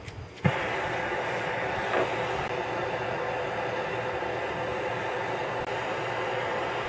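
MAP gas hand torch lit with a click a little under half a second in, then its flame hissing steadily as it heats a piece of circular saw blade steel toward hardening temperature.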